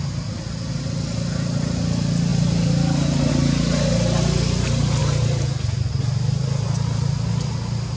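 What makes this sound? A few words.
vehicle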